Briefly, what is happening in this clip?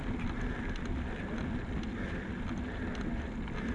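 Road bike rolling over a rough, chip-surfaced road: steady tyre rumble and a dense rattle of the frame and camera mount, with wind on the microphone.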